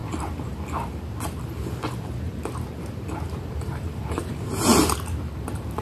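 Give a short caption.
A person eating close to the microphone, a meal of instant noodles and breaded fried cheese: irregular chewing with wet mouth clicks and smacks, and a few louder bites and crunches scattered through.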